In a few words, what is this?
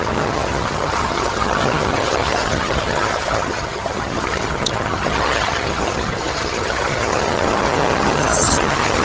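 ocean waves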